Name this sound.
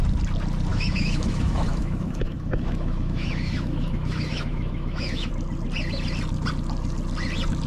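boat hum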